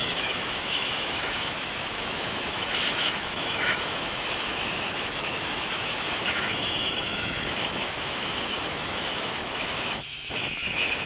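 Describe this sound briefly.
Compressed air blowing a steady hiss onto the plastic squirrel-cage wheel of a car's AC blower fan.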